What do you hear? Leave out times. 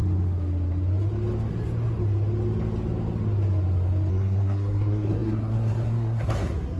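City bus engine accelerating, heard from inside the bus.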